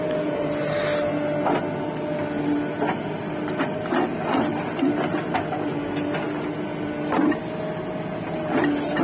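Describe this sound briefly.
JCB 3DX backhoe loader working, its diesel engine and hydraulics giving a steady humming whine.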